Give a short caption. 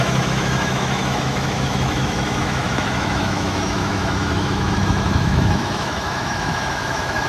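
Freightliner Cascadia semi truck's diesel engine idling with a steady low hum.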